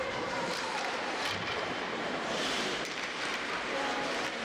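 Ice hockey play in an echoing indoor rink: a steady noisy wash with sharp clacks of sticks and puck scattered through it, and a few voices calling out.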